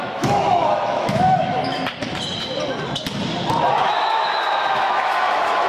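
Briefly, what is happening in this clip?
Volleyball rally.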